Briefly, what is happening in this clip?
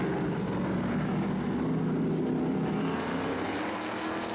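V8 race car engines running at speed on an oval track, several cars, their pitch rising and falling as they lap.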